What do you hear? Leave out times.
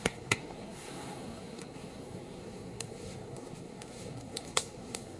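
A pot of broth boiling over a camp stove with a steady hiss.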